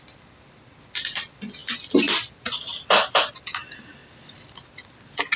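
Typing on a computer keyboard: irregular keystroke clicks in short clusters, as a player's name is entered into a search.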